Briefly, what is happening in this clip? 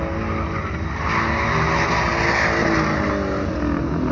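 A drifting car's engine revving, its pitch rising and falling, over the hiss and screech of spinning tires.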